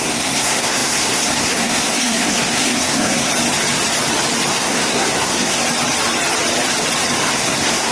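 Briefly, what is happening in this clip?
Touchless car wash machine spraying high-pressure water over a car: a steady hiss of jets and spray with the wash pump's steady hum underneath.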